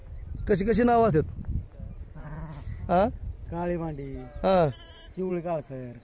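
Sheep and goats in a resting flock bleating, several separate calls: a long quavering bleat about a second in is the loudest, followed by shorter bleats later on.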